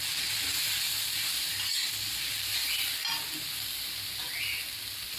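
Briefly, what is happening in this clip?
Spice masala frying on a tawa, sizzling steadily, with curry leaves just added. A spatula scrapes and knocks against the tawa a few times as the masala is stirred.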